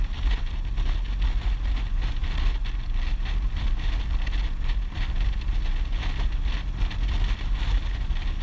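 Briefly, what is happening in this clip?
Motorcycle running steadily at cruising speed, its engine mixed with heavy, steady wind rumble on the helmet-mounted microphone.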